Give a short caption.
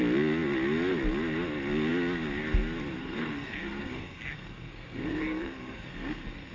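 Yamaha YZ450F's single-cylinder four-stroke motocross engine under hard riding, its pitch climbing and dropping over and over as the throttle is worked and gears are changed, with short lulls off the throttle.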